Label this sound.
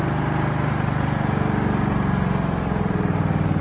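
lawn mower engine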